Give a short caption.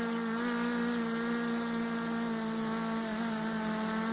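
A small multirotor FPV drone's electric motors and propellers humming steadily at one pitch, heard from on board, over a steady hiss.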